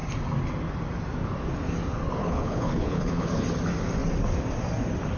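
Street ambience dominated by a steady low rumble of car traffic, swelling a little around the middle of the stretch as a car drives by.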